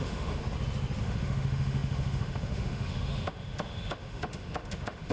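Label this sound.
knife chopping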